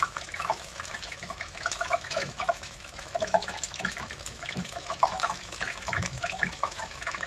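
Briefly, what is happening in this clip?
Flour-battered chicken pieces deep-frying in a pot of hot oil: a steady sizzle full of small crackles and pops.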